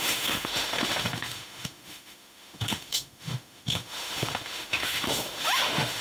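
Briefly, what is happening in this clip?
Paper being torn and crumpled by hand.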